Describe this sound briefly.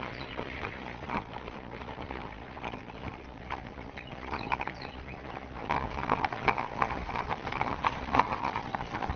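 Stroller wheels and footsteps crunching and rattling over a gravel trail: a steady stream of small, irregular clicks and crunches.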